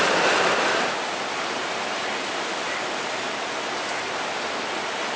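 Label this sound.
rain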